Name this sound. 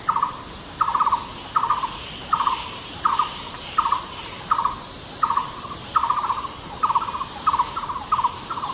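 bird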